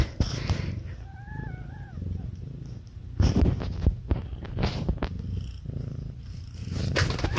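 Domestic cat purring steadily right at the microphone, with a brief faint wavering high tone about one and a half seconds in. Loud crackles and knocks of fur or handling against the microphone break in around three and a half seconds and again near the end.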